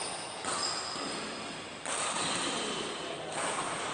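Reverberant badminton hall: two sharp racket hits on a shuttlecock from a rally on another court, about a second and a half apart, each ringing on in the hall.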